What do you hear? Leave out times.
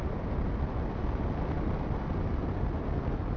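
Triumph Speed Triple 1200 RS's inline three-cylinder engine running under way at speed, mixed with heavy wind rush on the microphone.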